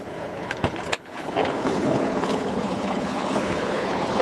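A few sharp clicks in the first second, then steady wind buffeting the camera microphone from about one and a half seconds in.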